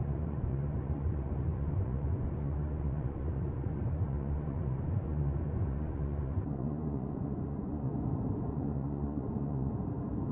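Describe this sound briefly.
Steady cabin noise of a Boeing 737 MAX 8 airliner on approach, heard from a window seat: a dull, even rush of engines and airflow.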